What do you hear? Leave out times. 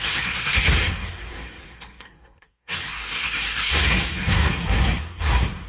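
Twin-turbocharged 5.3-litre LS V8 starting for the first time on a new base tune.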